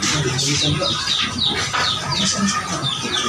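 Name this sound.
rooster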